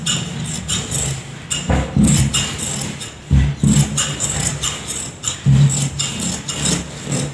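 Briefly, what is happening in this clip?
Tailor's scissors cutting through cloth: a quick, irregular run of snips and blade clicks.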